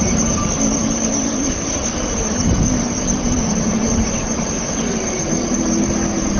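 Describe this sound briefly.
Insects chirring steadily in one high band.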